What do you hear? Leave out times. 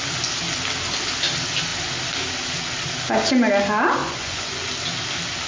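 Chopped onions, cashews and dried red chillies sizzling in hot oil in a kadai, with a few light clicks of a spatula against the pan.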